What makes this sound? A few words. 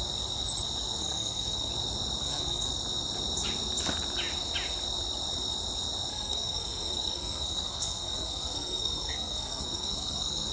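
insects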